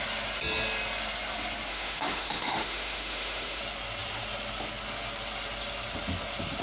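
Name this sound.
knife chopping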